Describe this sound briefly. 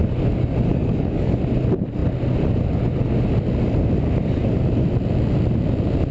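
KTM 690 SMC R's single-cylinder four-stroke engine running steadily at cruising speed, heard from on board the moving bike with wind rush on the microphone.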